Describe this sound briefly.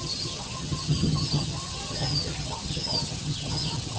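Domestic chickens clucking softly, with small high chirps repeating throughout.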